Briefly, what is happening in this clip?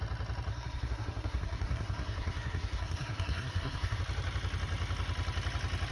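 Ducati MH900e's air-cooled 90-degree V-twin idling steadily with an even low exhaust pulse.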